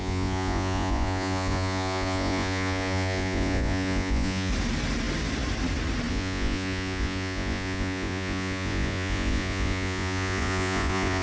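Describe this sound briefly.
Cologne Stadtbahn light-rail trains running through a surface stop: a steady rumble of steel wheels on rails and electric drive noise.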